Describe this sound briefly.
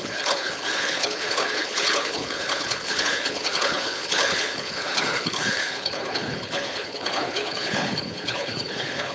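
Road bike drivetrain under load on a steep climb: the chain whirring and ticking over the sprockets and chainring with every pedal stroke, as a continuous mechanical clatter.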